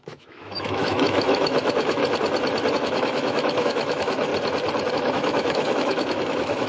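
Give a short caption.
Old Singer sewing machine running fast as it stitches free-motion lines into paper.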